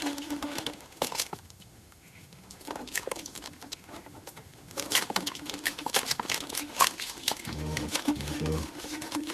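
Water pouring and dripping off a lifted wire-mesh fish trap, with the mesh rattling and clicking as it is handled and shaken out over a net basket; quieter for a few seconds, then busy with sharp clicks from about halfway through.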